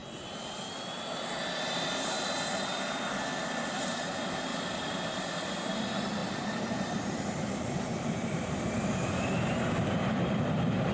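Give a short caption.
Airliner turbine engines running loud.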